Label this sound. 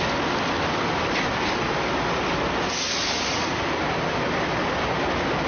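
noise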